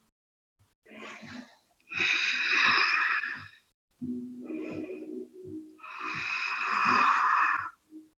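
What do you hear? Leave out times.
Slow, deep breathing close to the microphone.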